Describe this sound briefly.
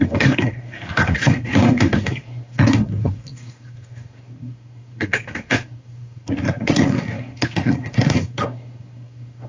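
Metal lamp-housing parts being moved and knocked about in a plastic tub of degreaser: liquid splashing and plastic clatter in irregular bursts. After a cut, an aerosol spray can hisses in short, quick bursts over parts hung in a cardboard spray booth.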